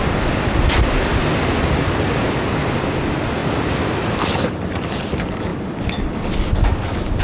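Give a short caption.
Steady rush of wind.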